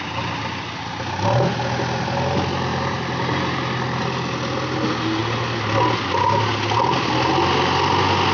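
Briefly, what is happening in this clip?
JCB 3DX backhoe loader's diesel engine running under load while the front loader bucket digs into and lifts a heap of sand.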